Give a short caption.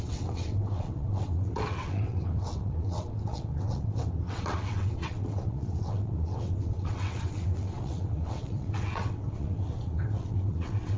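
Hands working the hair of a mannequin head: intermittent soft rustling and handling noises with a few sharp clicks.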